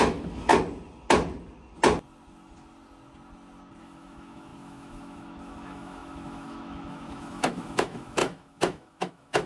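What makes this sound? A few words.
hammer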